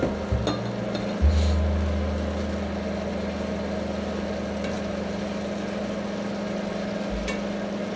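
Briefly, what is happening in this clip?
A steady kitchen hum.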